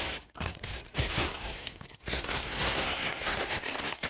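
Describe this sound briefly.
Plastic courier mailer bag crinkling and rustling as it is torn open and a plastic-wrapped package is pulled out of it, with a few short pauses in the handling.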